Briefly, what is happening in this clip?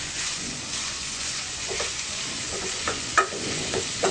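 Cauliflower and minced chicken sizzling in a pan, sautéed dry without added water, while a wooden spatula stirs and scrapes them. A steady frying hiss runs throughout.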